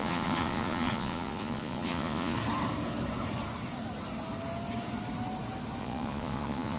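Helicopter running on the ground with its main rotor turning: a loud, steady mix of turbine noise and rotor wash. About halfway through, a thin whine starts and slowly rises in pitch as the engine speeds up.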